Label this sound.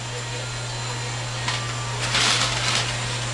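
machine hum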